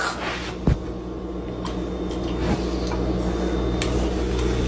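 Steady low hum of a small room, with a few light clicks and taps.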